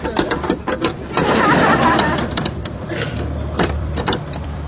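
Metal clicking and rattling of a lock being worked by hand at a car door: a few sharp clicks, a longer rattling stretch, then two more clicks.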